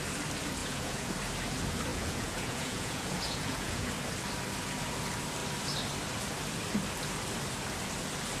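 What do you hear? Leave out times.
Steady rain falling, an even hiss throughout.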